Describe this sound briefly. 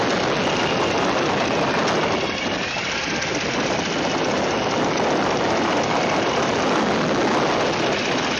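Ural motorcycle riding along, its flat-twin engine running under heavy wind noise on the microphone.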